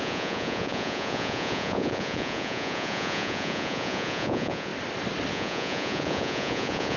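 Ocean surf breaking continuously on a sandy beach: a steady wash of white water. Wind buffets the microphone in two brief gusts, about a third and two-thirds of the way in.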